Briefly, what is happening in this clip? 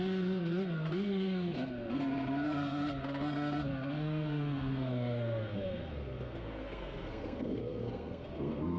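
Dirt bike engine running hard under the rider, its pitch wavering up and down with the throttle.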